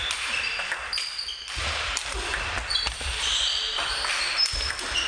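Table tennis rally: the ball clicking off the bats and the table in quick succession, echoing in a large sports hall, with short high squeaks in between.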